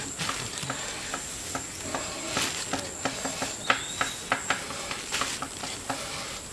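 A woven plastic sack crackling and rustling as sawdust is scooped into it by hand, with scraping of the sawdust and many small irregular clicks.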